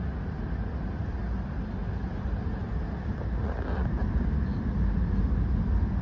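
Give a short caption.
Steady rumble of an E5 series Shinkansen heard from inside the passenger car as the train runs.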